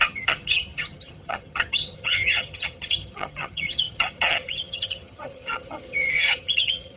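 Javan myna (jalak kebo) calling in a rapid, irregular run of sharp clicks, chattering notes and short whistles.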